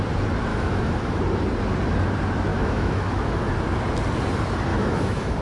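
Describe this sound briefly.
Steady road traffic on the concrete highway bridge overhead, a continuous low rumble of tyres and engines.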